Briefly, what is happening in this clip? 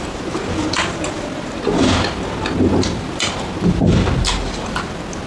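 Fingers tearing and pulling apart curried chicken pieces in a pan of oily sauce, with chewing mouth sounds: irregular sharp clicks and soft squishes.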